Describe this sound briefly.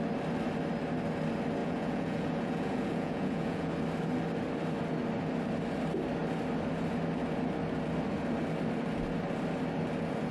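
Two steel spatulas chopping and scraping avocado on the frozen steel plate of a rolled ice cream machine.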